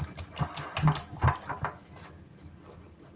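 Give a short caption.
Coil whisk clinking and scraping against a bowl in quick, irregular strokes as egg and flour are beaten into a thick batter.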